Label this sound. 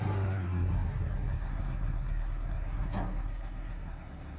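truck engine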